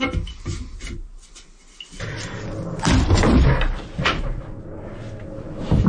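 Wooden mounting board with brass fuel valves being pulled free and handled, giving knocks and clunks of wood. The loudest knock comes about three seconds in, with another near the end.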